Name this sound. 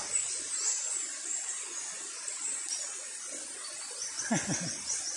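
outdoor ambience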